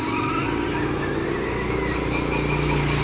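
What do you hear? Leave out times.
1/10-scale RC Hino 700 6x4 truck driving off, with a steady low engine-like hum that swells and fades and a faint rising whine as it picks up speed.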